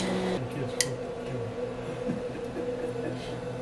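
Steady machine hum with a sharp click about a second in.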